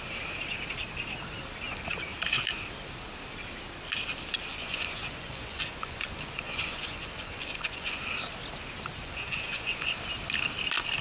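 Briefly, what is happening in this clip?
An insect chirping faintly in a steady, regular high pulse.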